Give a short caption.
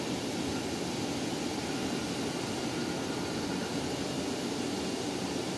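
CNC oscillating-knife cutting machine with a router spindle running as it cuts and grooves a polyester fiber acoustic panel: a steady rushing machine noise with a faint high whine.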